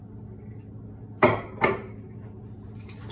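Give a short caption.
A ceramic plate set down on the counter.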